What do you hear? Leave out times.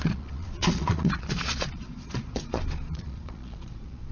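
Cosmetic tubes and boxes being picked up and moved by hand: scattered light knocks and rustles of handling.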